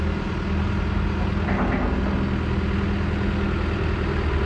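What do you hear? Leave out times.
Caterpillar 420E backhoe loader's diesel engine running steadily.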